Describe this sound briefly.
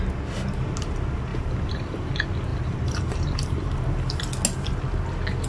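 A person eating chicken noodle soup from a bowl: slurping noodles off chopsticks and chewing, with scattered small wet clicks.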